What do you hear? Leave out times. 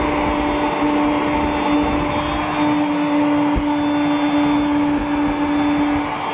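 Makita CL108FD 10.8 V cordless stick vacuum running steadily with a motor whine and rushing air.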